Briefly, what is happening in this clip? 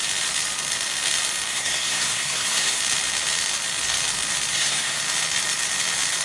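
MIG welding arc running steadily without a break: a continuous sizzling crackle as the student lays a fillet weld bead.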